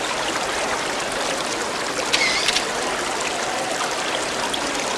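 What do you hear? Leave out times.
Water from a public fountain's spouts splashing and trickling steadily into its stone basin.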